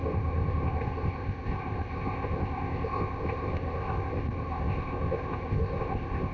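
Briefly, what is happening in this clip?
Steady rumble of wind and road noise on a bicycle-mounted camera during a fast descent at about 40–50 km/h.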